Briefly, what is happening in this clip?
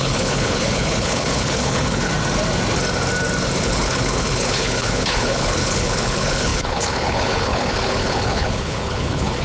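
Vehicle engines running steadily, from trucks and a road roller, with street traffic passing. A few short knocks are heard.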